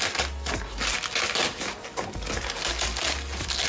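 Water-soluble embroidery stabilizer film crinkling and rustling in a few separate bursts as hands pull at it and handle it in the hoop.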